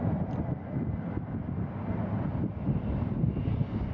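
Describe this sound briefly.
Boeing 737-800's CFM56 turbofan engines spooling up on the runway.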